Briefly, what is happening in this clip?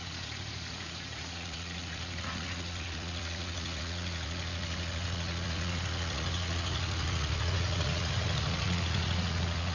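Battered fish pieces deep-frying in a large iron karahi of hot oil.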